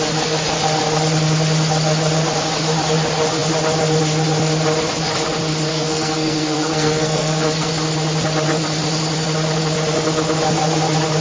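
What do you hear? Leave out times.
Random orbital sander running steadily as it sands a painted MDF panel with 120-grit paper, a steady hum with a dust-extraction hose attached.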